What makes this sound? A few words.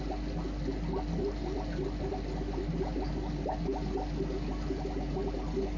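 aquarium water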